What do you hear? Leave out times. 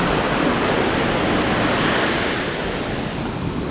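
Ocean surf: small waves breaking and washing up a sandy shore.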